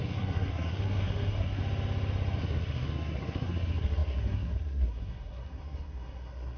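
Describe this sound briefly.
Ford 6.0L Power Stroke V8 turbo-diesel engine held at raised revs, around 1,900 RPM, during a cylinder power balance test.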